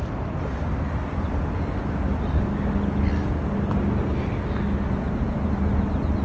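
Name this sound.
birds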